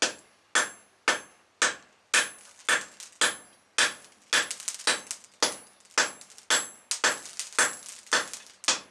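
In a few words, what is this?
hammer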